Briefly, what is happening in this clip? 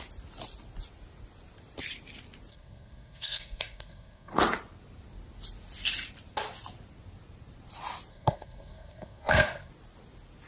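Slime being squeezed and worked by hand: scattered sticky pops and crackles.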